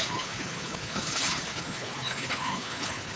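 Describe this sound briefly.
Homemade rotary steam engine running as an air blower: a steady low hum with irregular sharp clicks.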